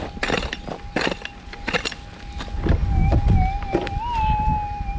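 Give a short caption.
Minelab GPX 6000 metal detector playing its steady threshold hum through its speaker.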